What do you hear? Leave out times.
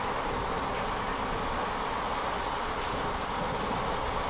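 A moving passenger train running along the track, heard from a coach window as a loud, steady rumble and rattle of the wheels on the rails.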